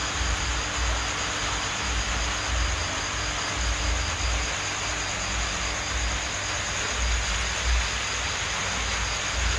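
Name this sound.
insect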